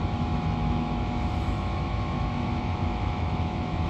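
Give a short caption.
Steady mechanical hum made of several held low tones over a low rumble.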